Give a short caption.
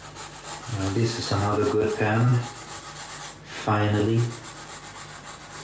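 Felt-tip marker rubbing across paper in short, repeated hissing strokes, filling in a large solid black area of an ink drawing.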